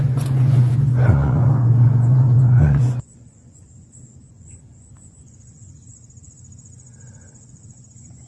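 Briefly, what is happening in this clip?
Insects chirring steadily at a high pitch in a summer grass field, faint and even.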